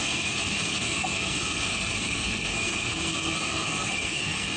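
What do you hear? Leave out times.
Large sawmill band saw running steadily with a constant high whine as a log is fed through the blade and sawn lengthwise.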